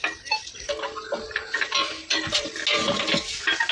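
Irregular clicks and light metallic taps as steel pipe fittings and a pump outlet are handled and fitted together.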